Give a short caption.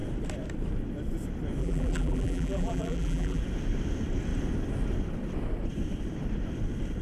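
Wind from a paraglider's flight buffeting an action camera's microphone.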